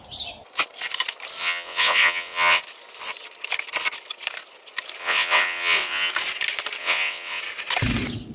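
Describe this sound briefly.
Cordless power driver whirring in two short runs.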